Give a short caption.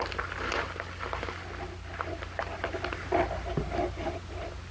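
Paper tea bags and a cardboard box being handled: irregular crinkling and rustling with small taps and knocks.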